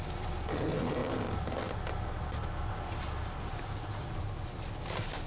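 Zipper of a soft insulated cooler bag being pulled closed: a short zip about half a second in, then a few small clicks and rustles as the bag is handled.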